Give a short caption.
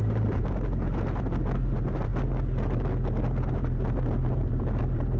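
Kawasaki VN750 Vulcan's V-twin engine running at cruising speed under wind noise on the bike-mounted microphone.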